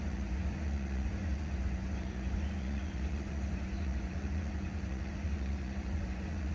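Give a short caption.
A car idles at a closed level crossing under a steady low rumble and a constant low hum.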